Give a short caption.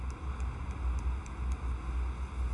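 Low, uneven rumble of background noise, with a few faint, light ticks scattered through it.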